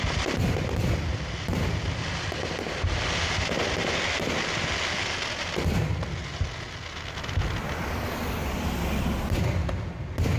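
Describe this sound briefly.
Aerial firework shells bursting in a display, many deep bangs in quick succession with a steady crackling hiss between them.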